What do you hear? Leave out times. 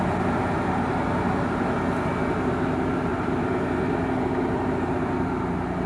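Nissan 300ZX twin turbo's VG30DETT V6 idling steadily.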